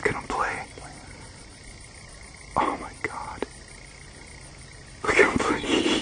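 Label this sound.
insects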